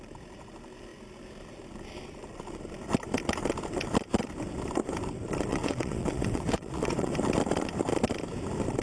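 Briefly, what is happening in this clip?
Mountain bike clattering and rattling over a rough dirt trail, picked up through a handlebar camera mount that carries the frame's vibration: a dense rumble broken by frequent sharp knocks.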